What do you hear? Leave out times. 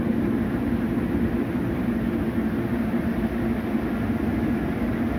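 Steady loud drone of a running EMD 645 two-stroke marine diesel generator, heard in its engine room.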